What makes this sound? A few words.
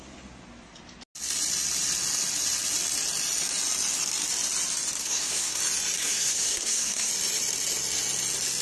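MIG welder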